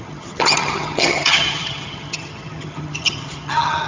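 Tennis ball struck by rackets and bouncing in a rally: three sharp pops within the first second and a half. A short voice-like sound follows near the end.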